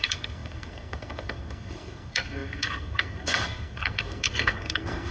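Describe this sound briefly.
Irregular light clicks and taps of hand tools and a pin tool knocking against the timing-belt sprockets and engine parts, over a low steady hum.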